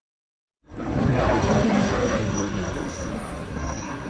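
After about a second of silence, city road traffic comes in abruptly: a vehicle passes close, loudest about two seconds in, then the traffic settles to a steady rumble.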